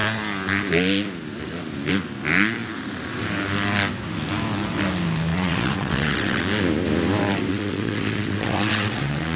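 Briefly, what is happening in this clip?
Several motocross race bikes running on the track, their engines revving up and down through the gears.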